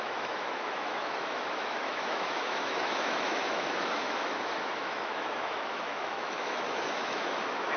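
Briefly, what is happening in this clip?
Steady, even rushing of surf on a beach, with no individual wave breaks standing out.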